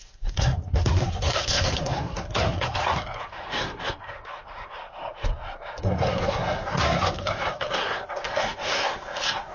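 A bunch of keys jangling as a cabinet door is unlocked and opened, with rubbing, clicks and knocks of handling. The noise comes in two busy spells, about half a second in and again about six seconds in.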